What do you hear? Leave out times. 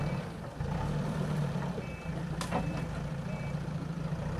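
A heavy vehicle's engine running steadily.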